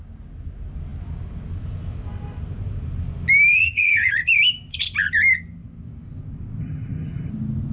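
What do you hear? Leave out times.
Orange-headed thrush (anis merah) singing.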